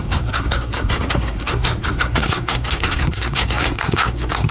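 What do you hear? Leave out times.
Guinea pigs chewing diced raw red and yellow bell pepper: quiet, crisp crunching in quick runs of clicks, with short pauses between bites.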